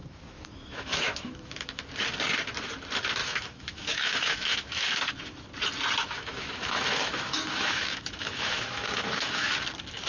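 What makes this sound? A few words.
food preparation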